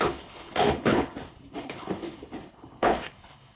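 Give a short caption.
Raw rice being scooped and poured into a plastic bowl, with short rattles and knocks.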